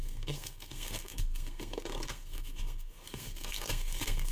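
Wrapping being torn and crinkled off a sealed box of baseball trading cards, in irregular crackly rips.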